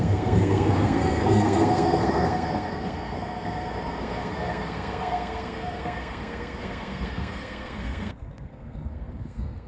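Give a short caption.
Articulated low-floor electric trams passing on curved track: a rumble of wheels on rail, with thin wheel squeal gliding in pitch as they take the curve.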